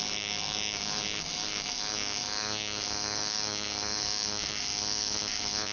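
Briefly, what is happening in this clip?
Electric tattoo machine buzzing steadily as its needle is run along the lines of a tattoo in skin.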